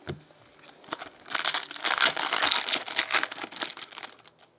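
Foil wrapper of a football trading-card pack being torn open and crinkled by hand. There is a light knock just after the start, then a dense run of crinkling and tearing for about two seconds that trails off near the end.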